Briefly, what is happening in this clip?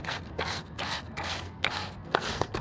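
Sandpaper rubbed back and forth by hand over a leather jacket, scuffing the finish.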